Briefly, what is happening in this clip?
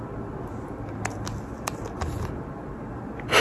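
Rustling and small clicks of jewellery packaging being handled while a bracelet on its card is taken out.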